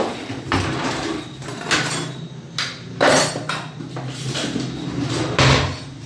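A series of irregular knocks and clunks from things being handled in a kitchen, the two loudest about three and five and a half seconds in.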